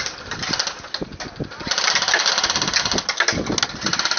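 Airsoft guns firing full-auto bursts: a fast, even mechanical rattle of rounds cycling, with a long burst about two seconds in and another near the end, plus a few short bursts before them.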